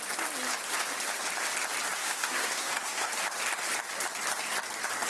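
Audience applauding steadily: dense, continuous clapping from a room full of people.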